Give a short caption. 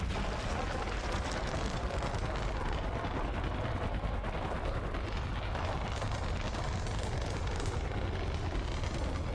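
Soyuz rocket engines at liftoff: a loud, dense rumbling noise.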